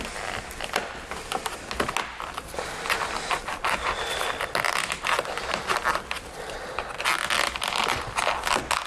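Plastic pry tool and fingers working the inner mirror cover trim loose on a BMW F10 door frame: scraping and creaking of plastic on plastic, with many sharp clicks as the tight clips resist, and heavier scraping about halfway through and again near the end.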